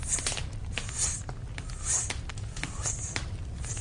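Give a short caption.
Grass being torn off by a grazing cow.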